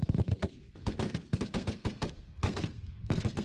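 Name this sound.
rifle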